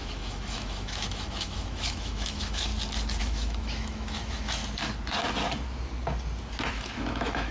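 Long knife sawing through the crisp crackling of a roasted suckling pig back: a run of irregular crunching crackles, loudest about four and a half to five and a half seconds in.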